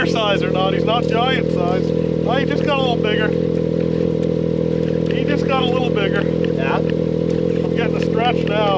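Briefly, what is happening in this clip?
A small engine running steadily at a constant speed, a level hum that does not change pitch.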